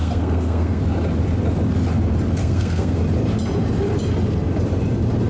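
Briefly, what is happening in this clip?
Freight train flatcars loaded with military vehicles rolling past: a steady rumble and clatter of steel wheels on the rails.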